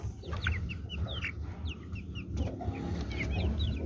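Young chickens peeping in a wire cage: many short, high cheeps, overlapping and repeated, over a steady low rumble, with one sharp knock right at the start.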